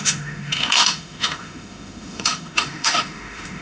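Scattered sharp metallic clicks and clinks of hand tools and bolts being worked loose, the loudest a cluster about half a second in.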